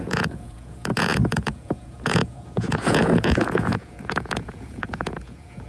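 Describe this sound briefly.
Handling noise from a phone being moved over a paper drawing.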